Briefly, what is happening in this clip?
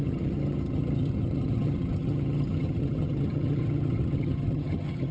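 Motorcycle engine running at low speed, heard from on the bike itself.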